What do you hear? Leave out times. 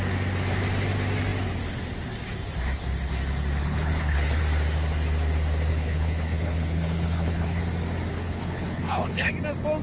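Scania 113H truck's 11-litre straight-six diesel engine running under way, heard from inside the cab as a loud steady drone.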